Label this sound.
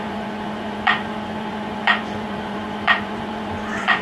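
pedestrian signal ticker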